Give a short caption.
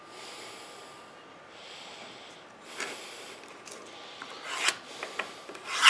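Soft scraping strokes of a pencil marking lines along a straightedge on a wooden board.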